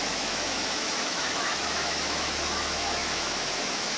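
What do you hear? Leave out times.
Steady rush of white water from a waterfall's cascade tumbling over rocks.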